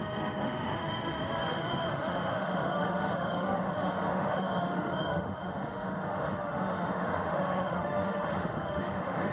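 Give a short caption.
Large Volvo crawler excavator's diesel engine and hydraulics running under load while it digs and loads a dump truck.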